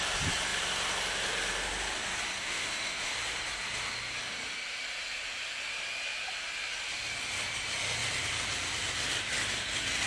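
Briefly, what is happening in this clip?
Motorised power sprayer jetting termiticide liquid through its lance nozzle: a steady hiss of spray over the low running of the pump motor.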